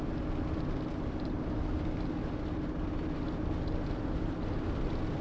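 Motorhome driving along an open road, heard from inside the cab: steady engine and road rumble with a constant low drone.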